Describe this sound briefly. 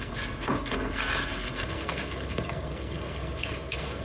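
Disposable plastic food-prep gloves rustling and crinkling as hands press fillings onto laver and roll a gimbap.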